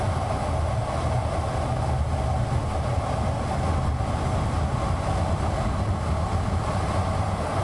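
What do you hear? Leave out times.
Kawasaki Ninja 1000SX inline-four motorcycle cruising steadily at speed, its engine note mixed with wind rushing over a bike-mounted action-camera microphone.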